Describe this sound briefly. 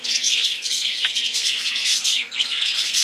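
Budgerigars chattering and warbling without pause, a dense, high-pitched stream of overlapping chirps and squawks.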